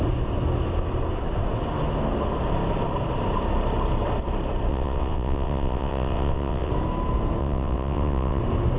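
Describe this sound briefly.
Racing kart engine heard from onboard at full race pace, its pitch rising and falling as it accelerates and backs off around the circuit, under a heavy, steady low rumble.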